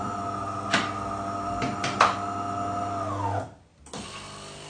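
DeLonghi ECAM350.55 bean-to-cup coffee machine running with a steady humming drone and a couple of clicks. The drone winds down and stops about three and a half seconds in. After a brief pause a quieter, lower hum starts as the machine begins what the owner takes for a rinse cycle.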